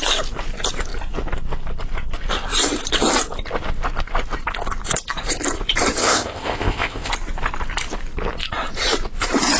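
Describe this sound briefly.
Close-miked wet chewing and slurping of raw salmon slices in a spicy marinade.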